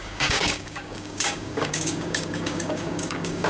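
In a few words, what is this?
oven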